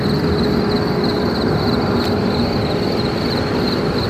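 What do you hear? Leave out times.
Insects chirring steadily and continuously on a night, in a fast, high-pitched even pulse.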